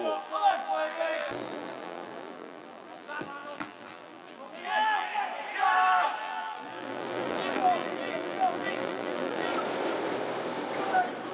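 Football match sound: indistinct shouts from players and spectators near the start and about halfway through, a few dull thuds, and a steady background murmur in the second half.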